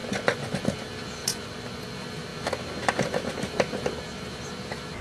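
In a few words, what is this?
wiring work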